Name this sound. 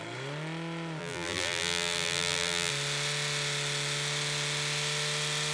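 fire pump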